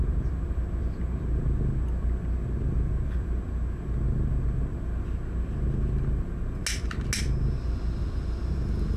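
Low room hum, broken by two sharp clicks about half a second apart some six and a half seconds in, followed by a faint high thin tone for about two seconds.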